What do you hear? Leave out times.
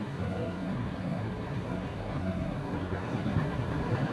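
Steady low engine hum.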